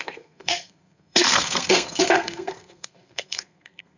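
Thin plastic water bottle crackling and clicking as it is handled and tipped, with a loud burst of crackle and splash for about a second and a half as water goes through a funnel into a glass gallon carboy.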